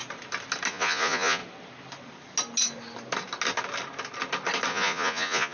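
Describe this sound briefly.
Irregular runs of sharp clicks and taps as a T8 plug-and-play LED tube is handled and seated in the lampholders of a ceiling fluorescent fixture, plastic and metal knocking together.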